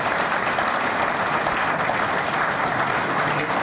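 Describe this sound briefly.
Audience applauding.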